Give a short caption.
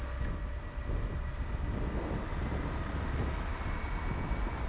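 Car driving on the road.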